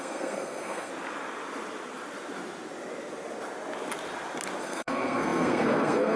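Steady gallery room tone, an even background hiss, with a single sharp click a little after four and a half seconds. Near the end the sound cuts out for an instant and gives way to a louder, busier sound.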